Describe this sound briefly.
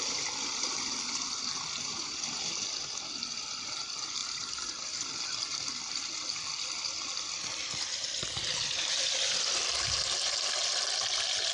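Water poured from a terracotta pot through the mesh strainer into a plastic knapsack sprayer tank, filling it for a spray mix.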